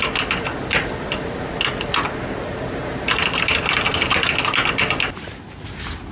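Typing on a mechanical keyboard: a quick run of keystrokes, a few single key taps, then a faster burst of keystrokes that stops about four and a half seconds in, followed by a much quieter stretch.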